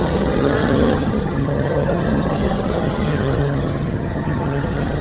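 Steady wind noise rushing over the microphone of a camera mounted on a swinging Slingshot ride capsule, with a low rumble and a faint hum beneath it.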